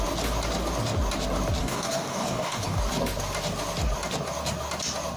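HP DeskJet Ink Advantage 2676 inkjet printer printing a black-and-white copy: a mechanical clatter of repeated clicks with short motor runs recurring every second or so as the sheet is fed out, and a sharp click about four and a half seconds in.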